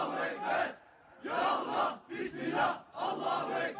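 A small group of men shouting slogans in unison, in short loud phrases with a brief pause about a second in.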